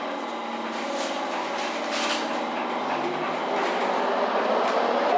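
Hamburg Hochbahn DT3-E U-Bahn train heard from on board as it gets under way, its motor and wheel-on-rail running noise growing gradually louder. A steady tone comes in near the end.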